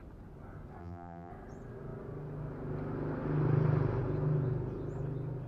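A motor vehicle passes, its engine sound rising to a peak about three and a half seconds in and then fading. A few short, high bird chirps sound over it.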